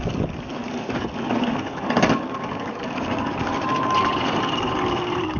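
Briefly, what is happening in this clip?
Electric drive motors and gearboxes of a scratch-built 1:6 scale remote-control M113 model whining as it drives on its tracks.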